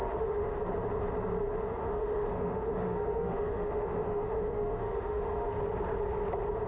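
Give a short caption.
Steady, loud rush of wind over a handlebar-mounted camera on a fast downhill ride, with tyre and road noise underneath and a constant hum throughout.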